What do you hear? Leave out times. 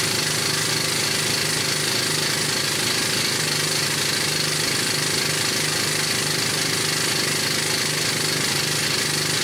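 Rock hammer drill running against rock, a loud, steady, rapid hammering that goes on without pause.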